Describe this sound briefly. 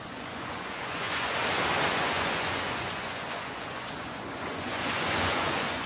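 Rough sea with wind.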